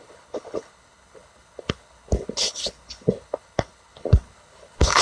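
Irregular soft clicks, taps and short rustles close to the phone's microphone, with a louder rustle about five seconds in.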